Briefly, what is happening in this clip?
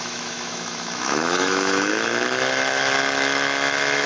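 Portable fire pump's engine: idling.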